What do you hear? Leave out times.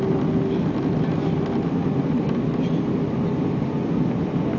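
Steady cabin noise inside an Airbus A320 on approach: the engines and the airflow make an even, low rush with a faint steady hum running through it.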